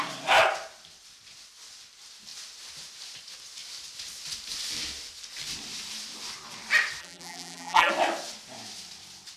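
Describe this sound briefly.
Puppies barking and yipping as they play-fight.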